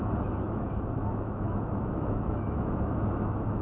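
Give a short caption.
Steady, muffled road and engine noise inside a Toyota Tacoma pickup's cabin while it cruises at highway speed.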